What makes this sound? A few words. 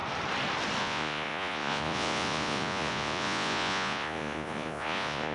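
wind noise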